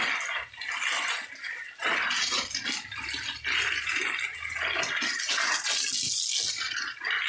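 Water jetting from a handheld spray nozzle and spattering on leaves and a wall, in uneven on-and-off spurts, loudest about two-thirds of the way through.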